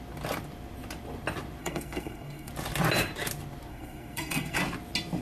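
Boiled blue crabs handled and set down on a plate: scattered light clicks and knocks of crab shell against the plate and pot, with one sharp clack about three seconds in.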